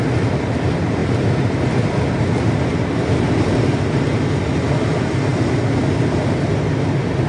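Steady road and engine noise heard inside a car's cabin while driving on a highway, a constant low rumble with no sudden changes.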